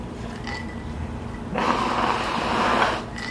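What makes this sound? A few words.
nose blowing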